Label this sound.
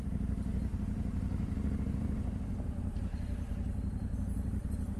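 motorcycle engine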